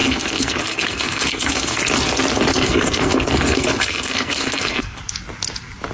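Creamy sauce simmering in a skillet, faintly bubbling with many small pops; it stops abruptly about four and a half seconds in.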